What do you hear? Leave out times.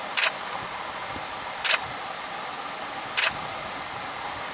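Four sharp clicks, each a quick double click, coming at uneven intervals over a steady hum.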